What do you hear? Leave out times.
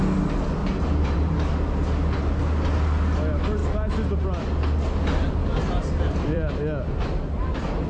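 A diesel passenger train sounding its horn in two short toots.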